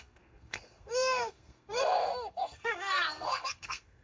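Baby laughing in three high-pitched bouts, the last a quick run of short laughs.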